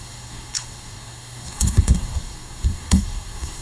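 A few separate computer keyboard key presses, sharp clicks with pauses between them: one about a second in, a short cluster around halfway, and the loudest near the end.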